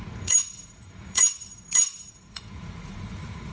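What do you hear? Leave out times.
Steel combination spanner knocking on a rusted, seized nut and bolt.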